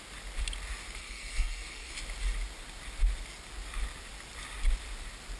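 Someone walking through dry scrub: a dull thump at each footstep, a little more than one a second, with the brush swishing faintly against the legs.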